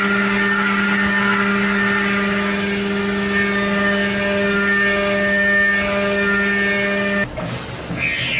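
CNC milling machine spindle and end mill cutting a metal block under coolant: a steady hum of several fixed tones. About seven seconds in, the tone stops abruptly and gives way to coolant spraying and splashing, with a few short high-pitched sounds.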